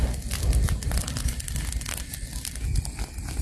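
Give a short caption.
Dry grass and brush fire crackling and popping rapidly over a low rumble.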